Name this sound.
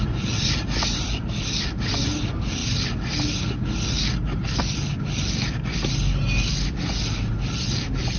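abrasive rubbing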